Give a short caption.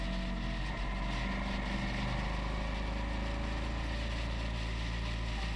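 Motorcycle engine running at road speed, its pitch rising and falling with the throttle through the bends, over a steady rush of wind.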